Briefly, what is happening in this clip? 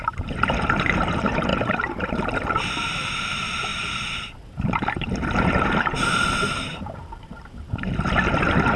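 Scuba diver breathing underwater through a regulator.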